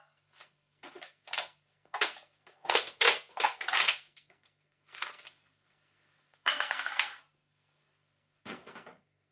CRUSHING BEER CANS
Beer cans being crushed underfoot and put in recycling bin
crackle, crunch